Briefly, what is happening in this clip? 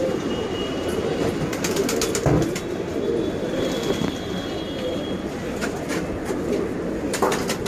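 Domestic pigeons cooing continuously, with a few sharp clicks or knocks; the loudest knock comes late on.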